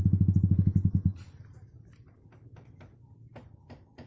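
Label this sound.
engine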